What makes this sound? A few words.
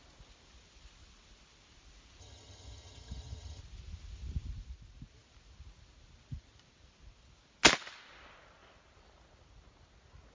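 air rifle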